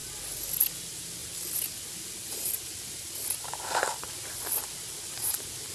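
Scissors cutting lining fabric: faint, repeated snips about once a second, one louder one about four seconds in.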